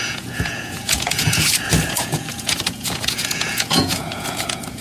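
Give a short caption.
Light, irregular clicks and ticks of thin copper gasket sheet being worked by fingers and fingernails, as the folded-over copper edge of a Caterpillar Sixty head gasket is bent back flat.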